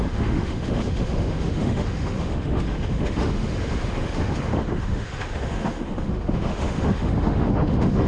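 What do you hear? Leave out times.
Titanium hardtail mountain bike riding fast down a dirt forest trail: tyres rolling over dirt and roots with constant rattling and knocking from the bike, under heavy wind noise on the microphone.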